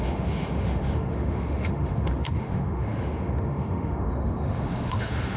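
Outdoor ambience: a steady low rush, broken by two sharp clicks about two and a half and five seconds in, with a few faint high chirps shortly before the second click.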